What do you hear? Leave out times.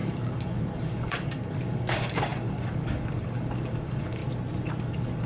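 Close-miked chewing of a mouthful of Chipotle burrito bowl.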